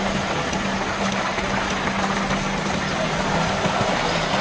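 Sinotruk concrete mixer truck running steadily, its engine held at a constant speed to turn the drum while wet concrete pours down the discharge chute with a continuous sliding rush.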